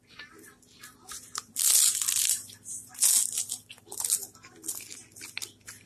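Crunching bites into a PB&J sandwich made on puffed rice cakes, chewed close to the microphone: two loud crunches about two and three seconds in, then smaller crunches as it is chewed.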